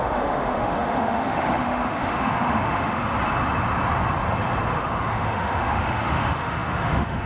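Boeing 757 jet engines running at low thrust as the airliner taxis slowly: a steady rushing noise with a faint high whine above a low rumble. The rushing eases a little about six and a half seconds in.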